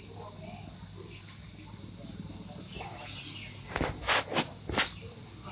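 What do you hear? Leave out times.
Steady, high-pitched drone of insects in the trees.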